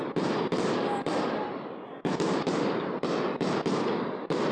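Aerial fireworks bursting in quick succession: loud bangs a few tenths of a second to a second apart, each trailing off in a fading, echoing crackle. There is a short lull just before the middle, then more rapid bangs.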